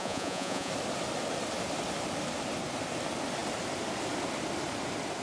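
Muddy floodwater rushing steadily down a forest erosion ditch in spate, a flash-flood torrent, fading out near the end.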